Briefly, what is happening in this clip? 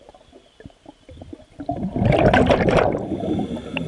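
Scuba diver's breathing heard underwater.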